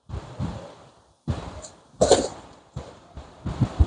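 A man coughing, about four short bursts with quiet gaps between them.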